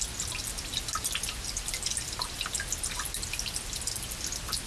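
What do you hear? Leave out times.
Old gasoline dripping from a broken valve on an old generator into a drain pan full of fuel. The drips land in the liquid in a faint, continuous, irregular run of small plinks, with a few louder drops among them.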